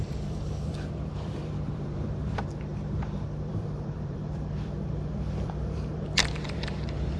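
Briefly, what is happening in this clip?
A steady low motor hum under a few short sharp clicks from handling a baitcasting rod and reel.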